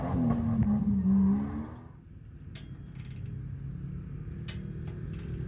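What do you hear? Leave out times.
Lifted Jeep Cherokee's engine revving and running under load as it crawls up rocky ledges off-road.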